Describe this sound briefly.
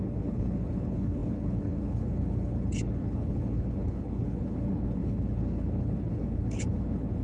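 A vehicle's engine running steadily, a low hum that does not change.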